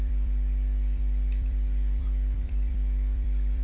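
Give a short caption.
Steady low hum, with a few faint computer mouse clicks.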